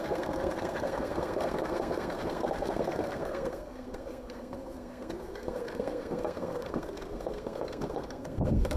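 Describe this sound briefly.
Bernina 570 sewing machine stitching free-motion thread painting with its speed turned up.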